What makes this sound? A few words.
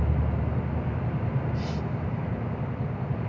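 truck cab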